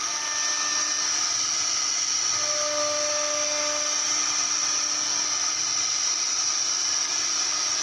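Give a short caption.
CNC router spindle running with a steady high whine as its bit carves a wooden panel.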